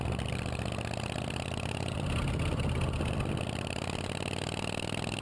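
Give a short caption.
Chopper motorcycle engine running continuously, its pitch rising and dropping back several times as it is revved up.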